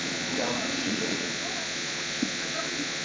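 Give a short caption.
A steady electrical hum and buzz.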